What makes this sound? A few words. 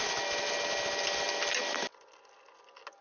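room tone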